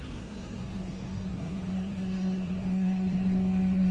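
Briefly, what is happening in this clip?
Embraer ERJ-145 regional jet taxiing past with its two Rolls-Royce AE 3007 turbofans at taxi power.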